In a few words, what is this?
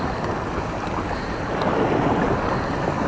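sea waves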